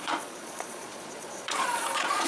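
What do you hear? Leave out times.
Scattered sharp clicks and short plastic rattles as a cassette is handled and loaded into a Sony TC-K677ES cassette deck and the deck's transport is set going.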